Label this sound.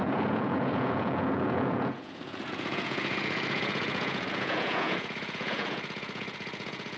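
helicopter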